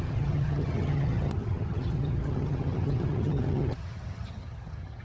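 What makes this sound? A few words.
traffic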